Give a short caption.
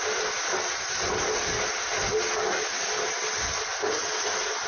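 Shallots and garlic cloves sizzling in hot oil in a nonstick pot, stirred with a spatula that scrapes and knocks lightly against the pot now and then.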